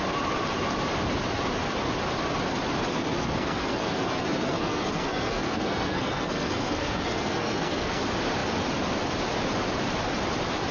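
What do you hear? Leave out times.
Muddy floodwater rushing and churning over a sloping concrete embankment, a steady, loud wash of water noise.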